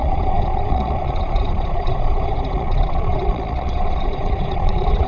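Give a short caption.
Steady drone of a running motor heard through the water by an underwater camera: a low hum under a constant whine.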